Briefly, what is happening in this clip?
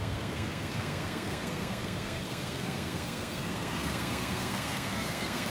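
Steady city street traffic noise: a constant low rumble and hiss of passing vehicles.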